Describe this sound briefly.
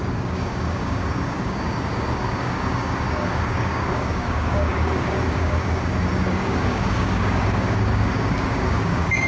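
Steady hum of a desktop PC's cooling fans running just after power-on, while the machine waits at a dark screen on its first start with a new CPU fitted.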